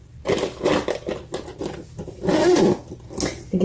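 Zipper of a makeup bag being pulled in several short strokes and one longer pull, with a sharp click near the end.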